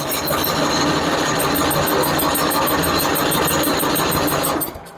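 8 hp Tecumseh engine on a Toro 828LE snowblower turning over on a start attempt, with fuel sprayed into the intake and the choke set. It runs as a steady mechanical churn with a fast regular tick, then dies away about five seconds in without starting.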